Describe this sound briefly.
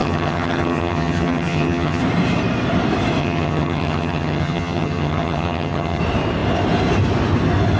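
Double-stack intermodal freight train's container-laden well cars rolling past.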